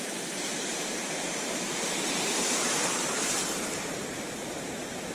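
Ocean surf washing in around the feet: a steady rushing wash that swells about halfway through, with a low rumble joining a little after that.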